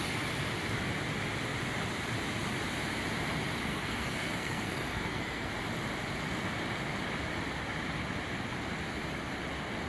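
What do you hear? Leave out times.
River Irwell in full flood: a steady rushing noise of fast, churning floodwater.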